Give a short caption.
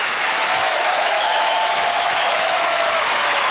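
A studio audience applauding steadily, with scattered shouts and cheers over the clapping.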